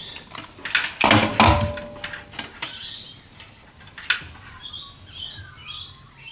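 Plastic clicks and knocks as ignition leads are handled and pushed into a distributor cap, loudest about a second in. In the second half a small bird chirps repeatedly.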